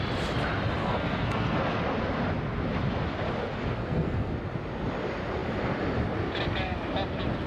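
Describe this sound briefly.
Airbus A330 jet engines on final approach.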